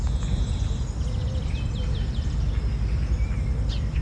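Outdoor ambience: small birds chirping, with a quick run of four chirps about two seconds in, over a steady low rumble.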